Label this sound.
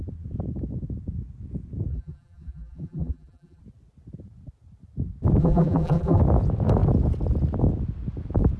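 wind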